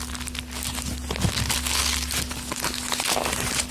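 Gift wrapping crinkling and tearing as a small ball-shaped present is unwrapped by hand: a dense, rapid crackle that is loudest in the middle.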